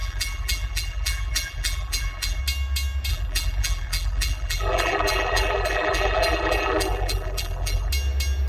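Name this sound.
train horn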